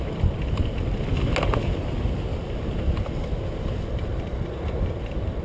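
Mountain bike rolling along a dirt singletrack: low tyre rumble and wind on the microphone, with a few light rattles and one sharp clack about a second in.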